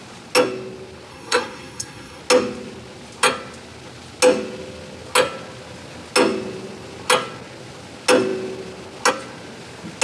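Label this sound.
clock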